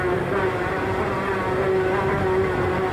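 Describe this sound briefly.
Housefly buzzing as it flies around a room, one continuous buzz whose pitch wavers slightly, over quiet room tone.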